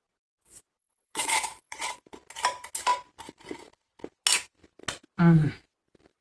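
Finely crushed snow-type ice being chewed, a dense run of crisp crunches, with a metal spoon clinking against a stainless steel tumbler. About five and a half seconds in comes a short hummed 'mmm' with falling pitch.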